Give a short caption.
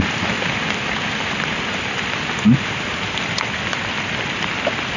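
Steady rain falling, an even hiss throughout.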